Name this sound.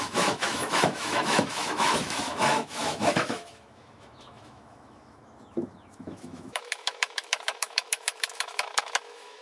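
hand saw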